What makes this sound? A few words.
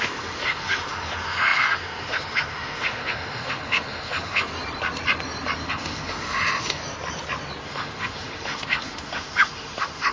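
duck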